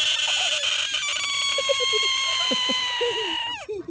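Bullfrog screaming while held in a hand: one long, continuous high-pitched wail that slowly sinks in pitch and cuts off near the end. This is a frog's distress scream at being grabbed.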